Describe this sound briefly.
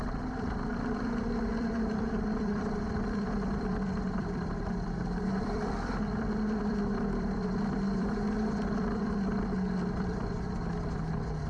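Jr sprint car's engine heard from its own cockpit, running at a slow pace.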